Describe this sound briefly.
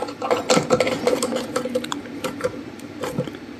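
Hex-bit screwdriver tightening the motor-mount screws through a plastic mounting bracket, giving faint scattered metallic clicks and ticks.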